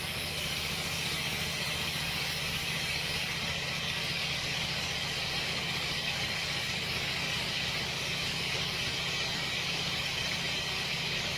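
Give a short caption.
Single-cylinder stationary diesel engine running steadily, turning a large flywheel pulley and V-belts that drive the sawmill.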